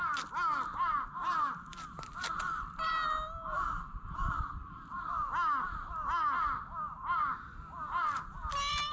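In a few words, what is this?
cat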